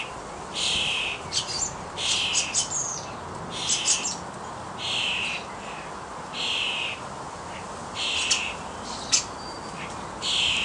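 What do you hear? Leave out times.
Fledgling common starling begging.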